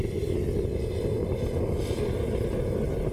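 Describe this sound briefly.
Gas-fired melting furnace burner running steadily with its air intake opened up, a loud, even jet roar of a lean, hot flame heating the crucible.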